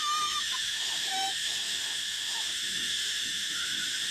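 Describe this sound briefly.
Cleaver chopping garlic on a round wooden chopping board.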